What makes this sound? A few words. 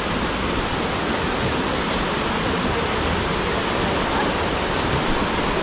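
footsteps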